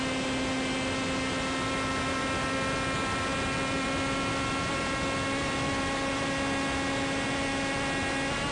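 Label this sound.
pulse jet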